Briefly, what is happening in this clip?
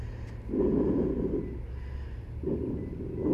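Low, steady rumble of a motor vehicle running nearby.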